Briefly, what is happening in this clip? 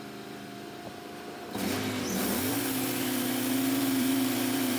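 Wood-Mizer portable bandsaw mill's gasoline engine idling.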